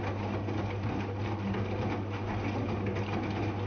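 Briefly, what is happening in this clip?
AEG Lavamat 8000 Series front-loading washing machine during its final softener rinse: the motor whirs steadily as the drum turns the wet load, over a constant low hum, with many small clicks.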